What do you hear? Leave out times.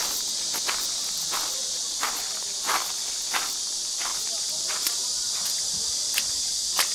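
Irregular footsteps over a steady, high-pitched insect hum.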